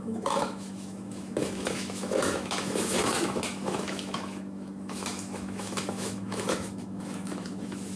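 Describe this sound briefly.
Scattered knocks, clicks and clatters of small objects being handled and set down, irregular and spread throughout, over a steady low hum.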